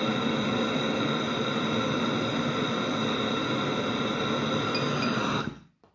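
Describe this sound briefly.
Handheld butane pencil torch hissing steadily, with a few faint steady whistling tones in the hiss, as its flame heats a small steel spring to red heat for hardening.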